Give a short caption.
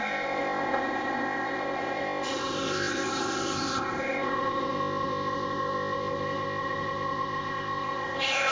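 Cast-iron Shimohira HD2 jointer running at full speed: a steady high whine from its motor and spinning cutterhead, with about eight short hissing bursts spread through.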